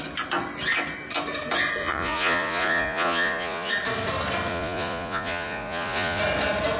Soundscapes > Nature
Harp heart removal 01/11/2025
Harp heart removal from piano , my 50th birthday